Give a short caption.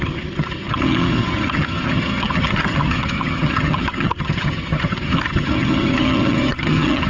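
Dirt bike engine revving up and easing off over and over as it is ridden along a rough trail, its pitch rising and falling. Frequent sharp knocks and rattles come from the bike jolting over the ground.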